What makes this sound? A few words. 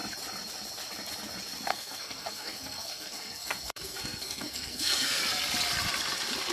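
frying eggs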